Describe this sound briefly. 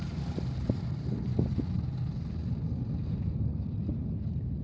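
Low, steady rumble of a distant LVM3 rocket's solid boosters during its climb after liftoff.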